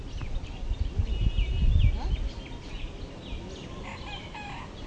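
Birds chirping and calling in short notes, with a longer, fuller bird call about four seconds in. A low rumble swells up between about one and two and a half seconds in and is the loudest part.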